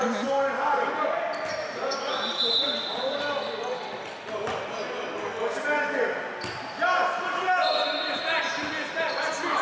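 Basketball bouncing on the court during play, with players' and onlookers' voices echoing around a large gym.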